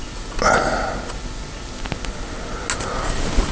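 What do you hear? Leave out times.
Small plastic model-kit parts and hobby tools being handled on a workbench: a few sharp, separate clicks and taps.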